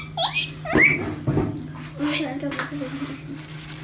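Guinea pig giving several short, high, rising squeaks, the loudest about a second in together with a bump, followed by lower voice-like sounds.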